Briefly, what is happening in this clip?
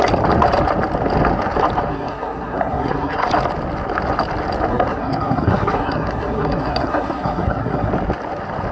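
Mountain bike riding fast over a dirt singletrack: a steady rush of knobby tyres on dirt, with frequent sharp knocks and rattles as the bike hits bumps.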